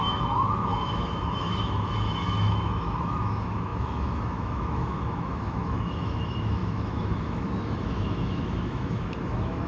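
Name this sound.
siren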